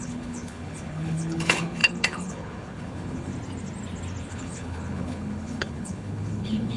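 Terracotta flower pots clinking and knocking as they are handled and set down, a few sharp clinks clustered about a second in and a few more near the end.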